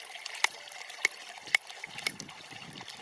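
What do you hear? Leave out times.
A kitchen knife scraping scales off a whole fish laid on a wooden log.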